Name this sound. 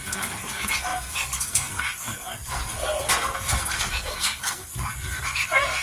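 puppy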